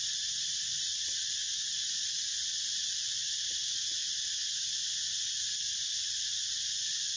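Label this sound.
insects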